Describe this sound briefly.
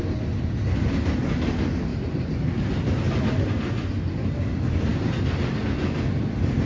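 Double-stack intermodal container freight train passing, its wheels rumbling and clacking steadily over the rails.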